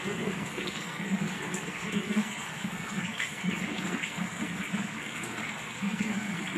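Steady splashing and trickling of water pouring into an aquarium, as from a filter return churning the surface.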